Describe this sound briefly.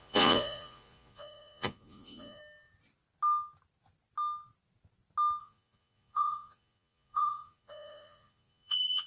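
Car instrument-cluster warning chimes.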